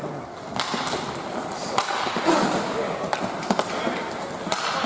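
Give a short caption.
Roller hockey play: repeated sharp clacks and thumps of sticks, puck and bodies against the boards, under voices of players and onlookers calling out.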